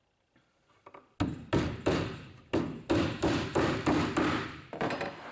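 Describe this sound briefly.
Claw hammer driving nails into a wooden strip on a beehive bottom board frame.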